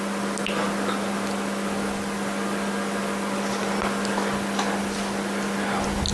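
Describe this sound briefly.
Steady hum of running repair-shop machinery, with scattered light clicks and knocks as a phone screen and cover glass are handled and set into a metal alignment mould on a laminating machine.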